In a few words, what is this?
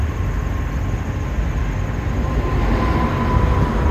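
road traffic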